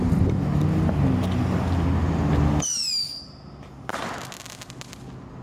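Consumer ground-launched fireworks going off: about two and a half seconds in, a shrill whistle falling in pitch, then a burst of sharp crackling pops about a second later. Before the whistle, a steady rushing noise.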